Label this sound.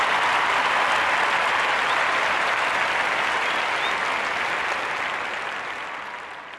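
applause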